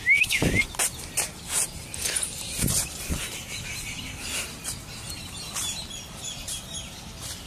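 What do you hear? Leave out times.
Birds chirping and trilling in the background.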